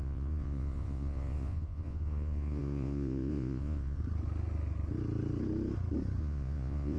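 Motorcycle engine running at low revs; its note swells briefly about three times.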